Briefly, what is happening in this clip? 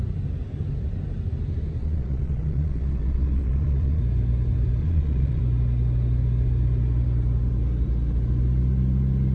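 Car engine and tyres heard from inside the cabin while driving on a wet road: a steady engine hum over road noise, with the engine note stepping down and back up a few times.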